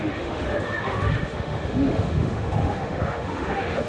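Distant voices shouting and calling across a football pitch, several high-pitched calls overlapping, over a steady low rumble.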